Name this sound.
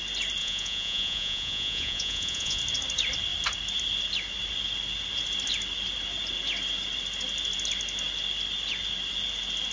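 insects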